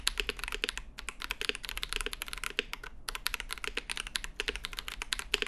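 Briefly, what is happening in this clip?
Fast, continuous typing on a mechanical keyboard fitted with Akko CS Ocean Blue tactile switches and GMK 8008 ABS keycaps.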